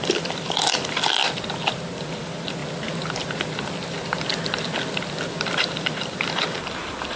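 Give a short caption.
A dog, an Appenzeller–Stabyhoun cross, gnaws a raw shank from a young goat, its back teeth cracking through the still-soft leg bone.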